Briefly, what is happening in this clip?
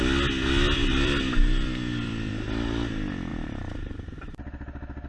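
Honda CRF250L's single-cylinder engine being ridden hard, its revs rising and falling loudly.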